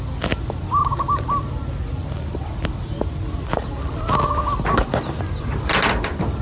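A bird repeating a short rippling call about every three and a half seconds, over a low steady rumble. Scattered sharp taps sound through it, and the loudest is a quick cluster of clicks a little after five and a half seconds in.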